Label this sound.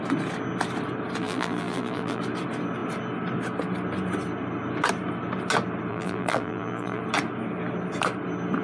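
slime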